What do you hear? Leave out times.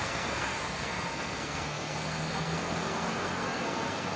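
Achenseebahn steam rack-railway train, locomotive and carriage, rolling along the rack track with a steady clatter of wheels and running gear, the sound fading as it draws away.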